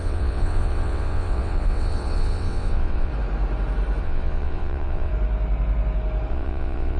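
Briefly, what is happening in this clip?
Wheel loader's diesel engine running, heard from inside the cab.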